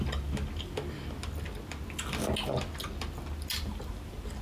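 A few faint clicks and taps of a kitchen knife on a plastic chopping board as a strawberry is cut, with a short soft sound of it being tasted a little past halfway and two sharper clicks near the end.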